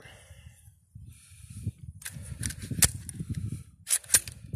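Steambow AR-6 Stinger repeating pistol crossbow being fired and worked: several sharp snaps, the loudest in the middle and a quick pair a little later.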